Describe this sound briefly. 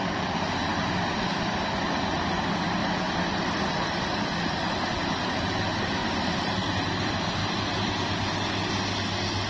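Diesel engines of heavily loaded Mitsubishi Fuso trucks running hard as they climb a hill, with a steady engine and road noise.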